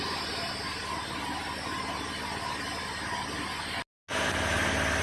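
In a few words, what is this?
feed grinder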